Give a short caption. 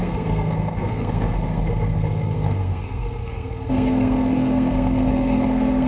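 Pontoon boat's outboard motor running under way at cruising speed, a steady engine tone over water and wind noise.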